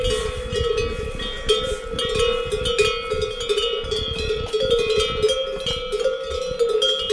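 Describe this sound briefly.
Bell on a brass prayer wheel ringing over and over as the wheel is turned, struck many times in a row.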